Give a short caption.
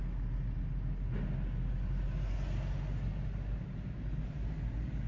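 Steady low rumble of a car's engine and tyres heard inside the moving car's cabin, with passing traffic.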